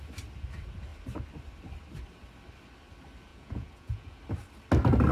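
Bowling balls on a backyard lane: a faint low rumble with a few light knocks as a ball rolls back along the ball-return trough, then, about four and a half seconds in, a sudden loud rolling rumble as a ball is bowled down the lane.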